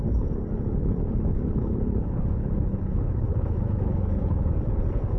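Road vehicle on the move: a steady, loud low rumble of engine and wind noise.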